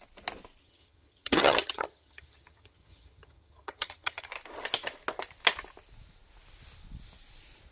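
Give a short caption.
Handling noise from a hard plastic Bosch tool case: scattered clicks and knocks as its seal sticker is cut and its plastic latch is opened.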